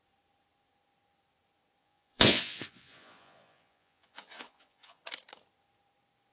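A single loud shot from a Desert Tech SRS-A1 Covert bolt-action bullpup rifle in 6.5 Creedmoor, with a short echoing tail. About two seconds later comes a quick run of sharp mechanical clicks as the bolt is worked.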